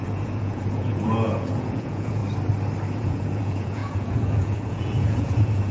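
Steady background noise of the recording with a constant low hum, and a faint voice heard briefly about one and a half seconds in.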